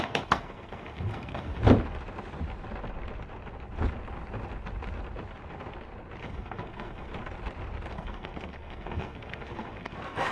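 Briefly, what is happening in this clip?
Steady rain on the cabin's roof and walls, heard from inside, with a few sharp knocks and clunks standing out above it.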